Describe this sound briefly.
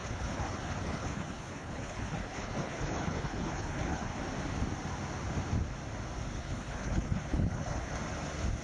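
Busy road traffic close by: cars and a skip-loader truck driving through an intersection, a continuous mix of engine hum and tyre noise with no let-up.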